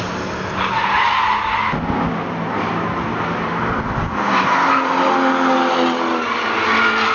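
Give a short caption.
Cars driven hard past on a race track, one after another: engine notes rising and falling as they accelerate and lift, with tires squealing through the corners. The sound changes abruptly several times as one pass gives way to the next.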